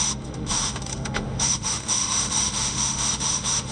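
Big-game fishing reel ratcheting with a rapid run of clicks and a high steady whine as line moves on a hooked fish, over the steady low drone of the boat's engines.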